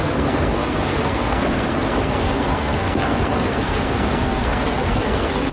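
Small forest waterfall cascading over rocks into a stream: a steady rush of water that cuts off abruptly near the end.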